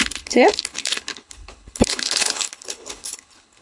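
Clear plastic packet of mechanical pencils crinkling as hands handle it, in a few short rustles.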